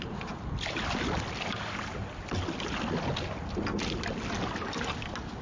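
Water lapping and sloshing against a kayak's hull, with wind buffeting the microphone and scattered small clicks and knocks.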